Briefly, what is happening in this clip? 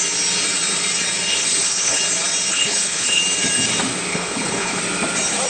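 Horizontal band resaw ripping a wooden board as the conveyor feeds it through the blade.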